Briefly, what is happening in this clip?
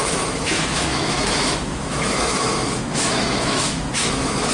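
Soft footsteps on hard floors and close, quiet breathing, with faint irregular clicks, as someone walks through quiet rooms.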